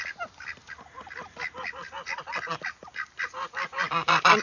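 Domestic drakes chattering: a fast run of short, raspy, nasal calls, growing louder toward the end.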